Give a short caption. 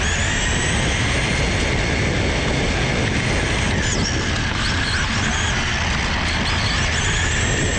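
Radio-controlled car driving laps, heard from a camera mounted on the car. Its motor whines, rising and falling in pitch again and again as it speeds up and slows, over a steady rumble.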